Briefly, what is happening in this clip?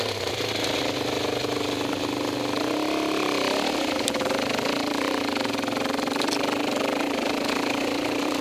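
Dirt bike engine running at low revs through a rough trail ride.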